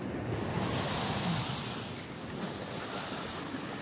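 Sea waves surging and washing against a seawall, with wind buffeting the microphone.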